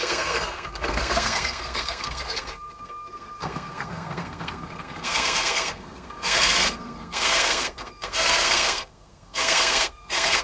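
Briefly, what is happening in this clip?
Lego Powered Up train motors running and plastic wheels rattling along the track.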